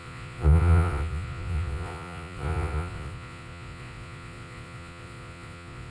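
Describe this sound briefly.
Flooded river water rushing steadily past a camera dangled just above the surface.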